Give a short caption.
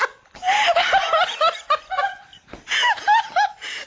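A young woman laughing hard in high-pitched bouts, three bursts with short breaks between them.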